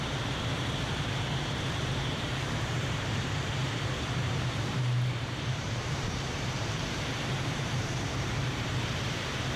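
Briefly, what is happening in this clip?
Steady rush of water from a FlowRider sheet-wave surf simulator, the pumped sheet of water pouring up the padded slope, with a low steady hum underneath.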